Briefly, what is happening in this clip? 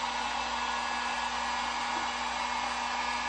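Electric heat gun running steadily.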